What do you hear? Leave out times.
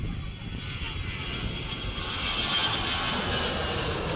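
Twin-engine jet airliner at takeoff power, climbing away.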